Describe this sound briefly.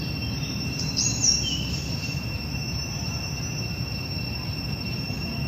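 Insects droning steadily in an even, high-pitched tone.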